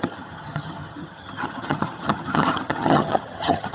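Cardboard box of a new hydraulic filter being torn open and handled by a gloved hand: irregular rustles, scrapes and crackles of the flaps, busiest in the second half.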